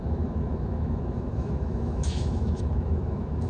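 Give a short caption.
Steady low rumble of a car heard from inside the cabin.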